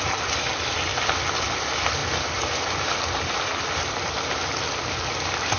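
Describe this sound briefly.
Bacon strips sizzling steadily in coconut oil in a nonstick frying pan.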